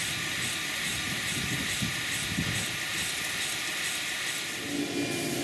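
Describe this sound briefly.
Miniature live-steam locomotives running in steam.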